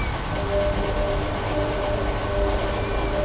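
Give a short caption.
Prismacolor wax-based coloured pencil scratching and rubbing on paper as it shades in short strokes, with four sharp clicks spread through it.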